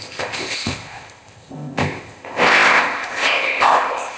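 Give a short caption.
Hand lever sheet-metal shear and thin sheet metal being worked.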